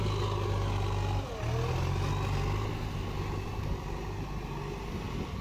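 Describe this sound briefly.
Diesel engine of a JCB 3DX backhoe loader running under load as it pushes and scoops earth with its front bucket.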